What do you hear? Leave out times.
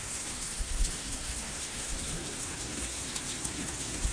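Steady rain with thunder.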